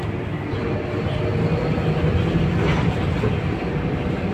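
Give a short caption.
Scania K230UB city bus on the move, heard from inside the passenger saloon: its rear-mounted five-cylinder diesel engine and drivetrain make a steady low rumble, with faint whining tones above it.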